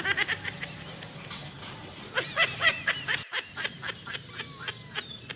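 Kittens mewing: many short, high-pitched mews in quick runs, with a brief gap a little past halfway.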